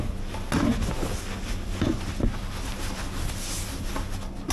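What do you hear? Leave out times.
A cloth towel being worked into a tight gap at a shelf edge beside a metal hanger rail: rubbing of cloth with about eight scattered light knocks and clicks, over a steady low hum.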